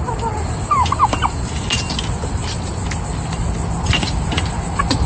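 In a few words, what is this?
turkey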